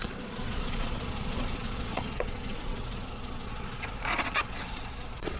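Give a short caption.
Kia car's engine running steadily as its tyre presses onto a plastic child's helmet, with scattered clicks.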